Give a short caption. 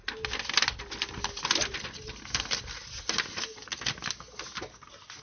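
A sheet of paper being folded and creased by hand: irregular crisp rustles and crinkles as the paper is handled and pressed along the fold.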